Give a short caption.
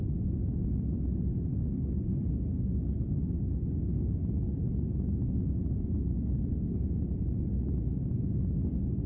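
Jet airliner cabin noise during takeoff: the engines at takeoff power and the runway roll make a loud, steady deep rumble that carries on unchanged through liftoff and the climb.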